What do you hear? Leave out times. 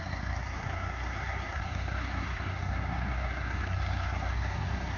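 Swaraj 855 FE tractor's three-cylinder diesel engine running steadily under load while it pulls a laser land leveller across the soil, growing gradually louder.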